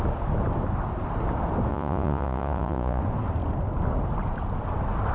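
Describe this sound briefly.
A rider sliding around the wet bowl of a funnel water slide: a steady rushing wash of water over the slide surface, mixed with wind buffeting the microphone.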